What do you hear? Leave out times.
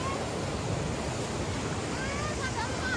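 White water rushing over the rocks of a river rapid, a steady loud wash of noise heard from a raft riding through it.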